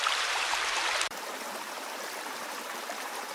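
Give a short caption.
Stream water flowing.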